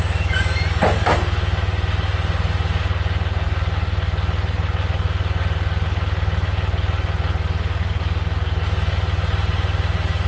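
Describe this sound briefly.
Farm tractor engine idling steadily.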